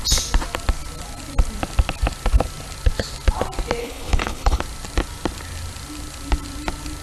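Stylus tapping and clicking on a tablet screen during handwriting, as sharp, irregular clicks a few times a second.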